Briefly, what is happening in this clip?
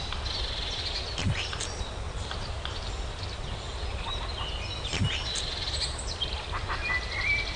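Birds chirping and calling over a shrill outdoor background that swells and fades, with four sharp clicks or taps scattered through it.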